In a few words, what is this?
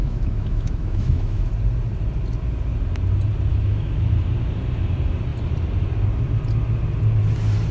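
car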